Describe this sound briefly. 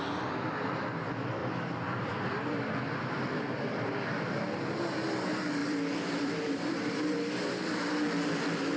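Dirt-track race car engines running hard around the oval, a loud, unbroken roar of several cars that swells and falls back as they pass.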